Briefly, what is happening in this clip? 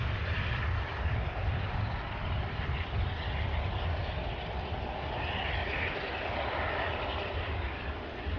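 Jet engines of an Airbus A380-841, its four Rolls-Royce Trent 900 turbofans, running as the airliner rolls along the ground: a steady low rumble with jet noise.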